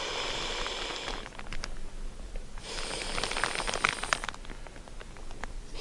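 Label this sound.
sleeping pad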